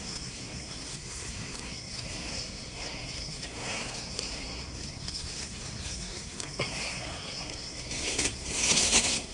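Dry leaf litter rustling and crackling faintly as mushrooms are picked out of it by hand, with a louder rustle about eight and a half seconds in. A steady, faint high insect chorus runs underneath.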